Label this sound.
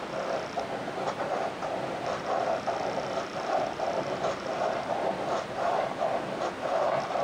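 fountain pen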